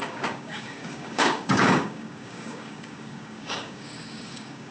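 Two sharp snaps, under half a second apart, a little over a second in, from a karateka's fast techniques in a kata: the karate uniform snapping and feet striking the mat.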